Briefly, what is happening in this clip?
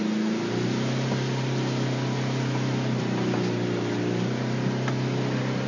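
Pickup truck engine running as it drives slowly along a dirt forest trail, heard from inside the cab.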